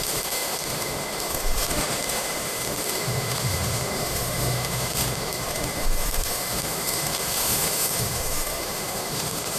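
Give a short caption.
Small wood fire in a portable stove being coaxed alight: repeated whooshes of air pushed at the smoking kindling, with scattered light crackles.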